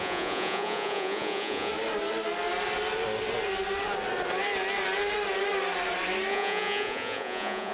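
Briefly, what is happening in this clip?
Crosscar racing buggies at full race pace, their engines revving up and dropping back over and over as they shift gears and brake for corners.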